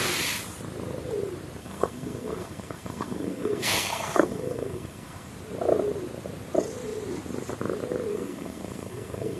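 A domestic cat purring softly and steadily, close to the microphone. Two brief rustling hisses come at the start and about three and a half seconds in.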